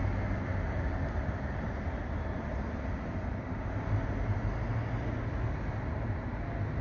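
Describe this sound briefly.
CAF Urbos 100 tram running on its rails: a steady rumble of wheels and running gear.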